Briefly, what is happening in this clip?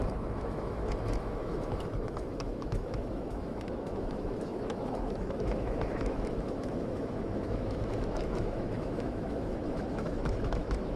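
Ride-on miniature live-steam locomotive and its riding cars running along the track: a steady rumble of wheels on rail with many small clicks. A hiss.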